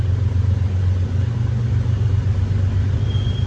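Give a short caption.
Freight train led by a BNSF diesel locomotive approaching, its engines giving a loud, steady low drone.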